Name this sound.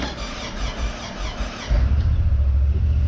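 tractor engine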